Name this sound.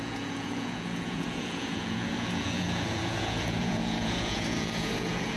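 vehicle engine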